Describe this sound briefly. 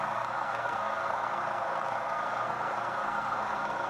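Lagun knee mill spindle running with an end mill in a Cat 40 tool holder, cutting a metal block: a steady milling noise from the cutter and the spindle's drive.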